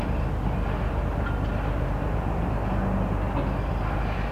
Rijeka, Croatia - The Art Of Noise
2013 - The infinite variety of noises is infinite
31 December 2013, ~16:00